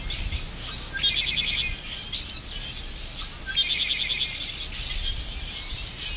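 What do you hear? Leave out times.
Several songbirds singing in a dawn chorus.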